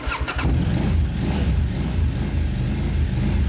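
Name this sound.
motorcycle engine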